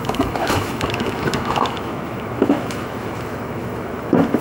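Leather camera case being handled and closed: a few scattered light knocks and clicks, with a single sharper knock near the end.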